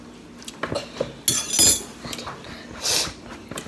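Eating sounds close to the microphone: scattered clicks of a fork against a foam takeout container and mouth sounds of eating, with one louder sharp clink about one and a half seconds in.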